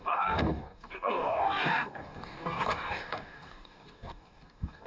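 Plastic Sun Dolphin kayak being hauled from shallow water onto a muddy bank. The hull scrapes and squeaks through the first two seconds, then gives a few light knocks as it is handled.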